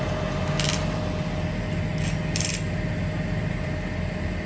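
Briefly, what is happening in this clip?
Steady low hum of utility bucket truck engines running at the work site, with a thin steady whine over it. A few sharp clicks.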